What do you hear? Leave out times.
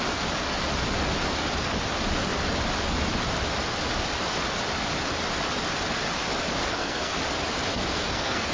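Heavy rain falling steadily, a dense, even hiss.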